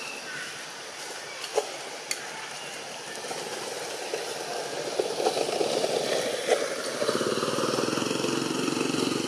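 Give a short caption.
Outdoor ambience with a steady hiss and scattered small clicks.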